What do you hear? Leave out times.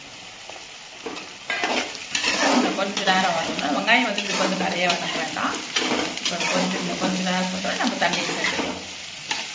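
Chopped onions and green chillies sizzling in hot oil in a kadai while being stirred and scraped around the pan.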